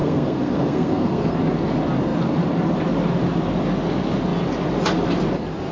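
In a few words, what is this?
ferry engine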